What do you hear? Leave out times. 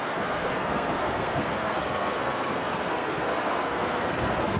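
Rushing water of a rocky mountain stream, a steady full rush of water over stones.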